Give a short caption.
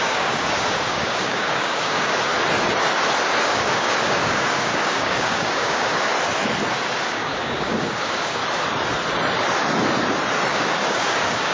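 Steady rushing noise of wind on the microphone mixed with river water, swelling and easing.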